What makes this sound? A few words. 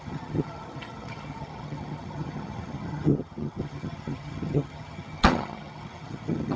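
car boot lid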